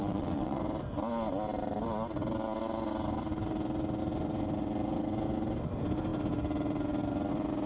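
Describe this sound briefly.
Yamaha YZ80's single-cylinder two-stroke engine under way, the revs climbing and falling again and again as it pulls through the gears.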